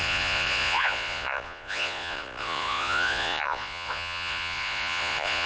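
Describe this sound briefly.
A radio-controlled buggy's motor whining, its pitch rising and falling with speed.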